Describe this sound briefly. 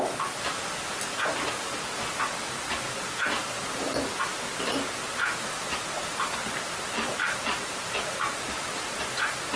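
Metal fork clinking and scraping against a ceramic bowl while eating salad, in irregular short clicks.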